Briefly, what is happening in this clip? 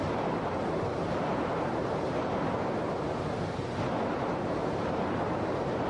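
Steady, loud rushing air noise, typical of an indoor range's ventilation blowing downrange past the microphone. No shot is fired.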